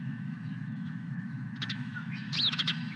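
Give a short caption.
Wild birds chirping and calling on and off over a steady low background hum.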